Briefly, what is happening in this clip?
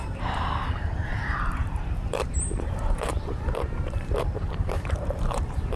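Close-up crunching and chewing of a mouthful of raw carrot.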